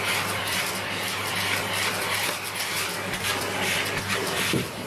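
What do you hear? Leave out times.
Numatic Henry cylinder vacuum cleaner running steadily with a constant hum while its floor nozzle is worked over carpet.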